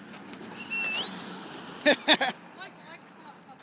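A short, wavering whistle rising in pitch about a second in, then a loud burst of laughter about two seconds in.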